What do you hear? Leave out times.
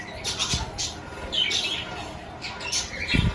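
A flock of budgerigars chattering and squawking, with short, sharp calls one after another and a few low thumps.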